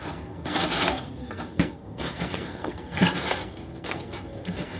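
Styrofoam pieces rustling and crinkling as they are pressed into the bottom of a clay pot, in short irregular bursts with soft clicks, followed by the rustle of the orchid's leaves and roots being handled.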